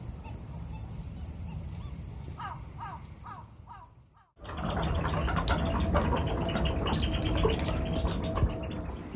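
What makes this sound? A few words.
birds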